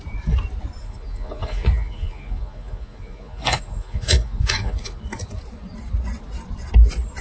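Small clicks and taps of a screwdriver and metal parts as a screw is driven into a Trabant carburettor, with a few sharp clicks around three and a half to four and a half seconds in and low handling bumps.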